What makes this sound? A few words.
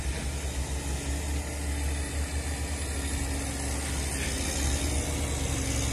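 motor grader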